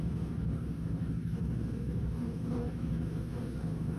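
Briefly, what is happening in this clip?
Many honeybees buzzing together in a steady, low hum.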